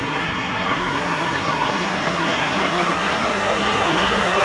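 Steady road-traffic noise, slowly getting louder, with no distinct events.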